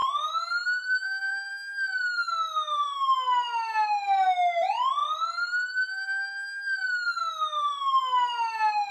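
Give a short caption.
Emergency vehicle siren, close, sounding a slow wail. Each cycle rises quickly in pitch, holds briefly at the top.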